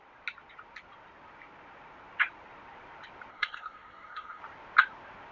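Close-miked chewing of rice and curry: a few short, wet mouth smacks and clicks at uneven intervals about a second apart, the loudest near the middle and near the end, over a steady faint hiss.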